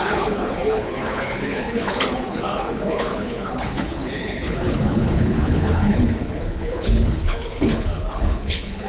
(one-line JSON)
{"title": "Kottbusser Tor - Subway", "date": "2009-12-12 00:10:00", "description": "weekend, kottbusser tor U1/U8 subway station, arrival at 1st floor platform, stairway malfunction, move downwards to subway level, no train departure within 20min, leaving station by elevator.", "latitude": "52.50", "longitude": "13.42", "altitude": "37", "timezone": "Europe/Berlin"}